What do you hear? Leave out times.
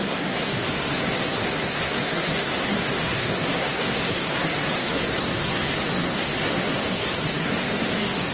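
John Deere 9500 combine harvesting corn, its corn head pulling stalks through the row units: a loud, steady rush of machine and crop noise with a faint hum underneath.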